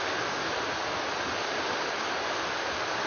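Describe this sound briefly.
Steady rush of flowing river water, an even, unbroken hiss-like noise.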